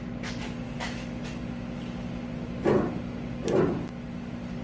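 Two metal clunks about a second apart as a short metal tube is pushed and seated into the hole in the bottom of a steel barbecue bowl, over a steady low hum.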